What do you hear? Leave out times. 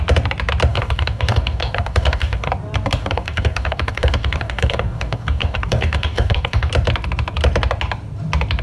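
Continuous typing on a Tester 68 custom mechanical keyboard with lubed Porcelain Blue switches, case foam, PE foam and tape mod, and Geekark BOW keycaps: a dense run of keystroke clacks broken by a few brief pauses.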